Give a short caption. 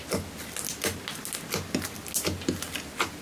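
White slime loaded with foam beads and crushed pressed makeup being kneaded and squeezed by hand. It makes irregular crunchy crackling and squishing, in quick clusters of sharp crackles with short lulls between.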